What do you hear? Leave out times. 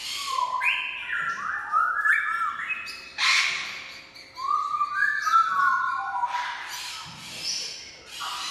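African grey parrot calling: a string of short whistled notes that slide up and down, mixed with harsh squawks.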